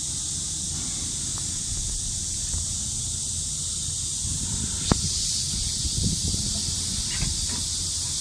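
Steady high-pitched hiss over a low rumble, with a single sharp click about five seconds in.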